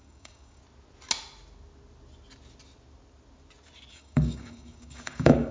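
QSP Swordfish folding knife blade closing with one sharp metallic click, then two knocks of folding knives being set down on a hard surface near the end.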